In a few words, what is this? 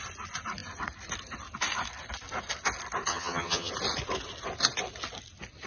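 dog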